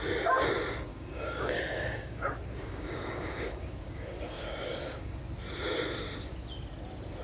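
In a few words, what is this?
animal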